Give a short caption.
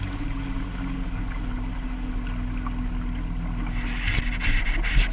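A motorboat's engine running with water rushing along the hull.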